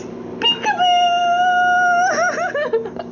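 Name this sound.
baby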